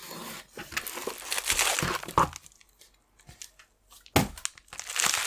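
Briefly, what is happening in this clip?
Cardboard mailer box being opened and a bubble-wrap pouch of supplies lifted out and handled, giving tearing, crinkling and rustling in several bursts.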